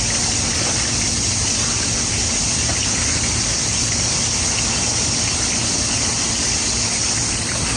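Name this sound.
cricket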